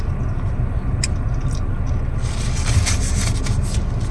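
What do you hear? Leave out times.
Steady low rumble of a car idling, heard from inside the cabin, with a few small clicks.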